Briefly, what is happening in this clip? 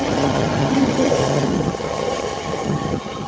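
Container freight train running past at speed, the wagons clattering over the rail joints.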